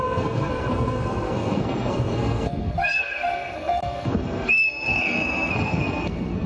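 Japanese train horns in a run of separate clips cut one after another: about four steady horn blasts, each one to two seconds long, over the low rumble of trains.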